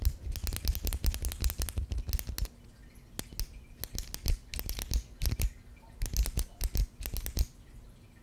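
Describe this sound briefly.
Close-miked ASMR tapping and clicking from a small black pen worked at the lips right in front of the microphone.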